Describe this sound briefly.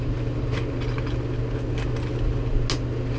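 Hard clear plastic lure box being handled and opened.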